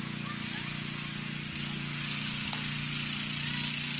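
Ride-on lawn tractor's small engine running steadily as it drives across the grass.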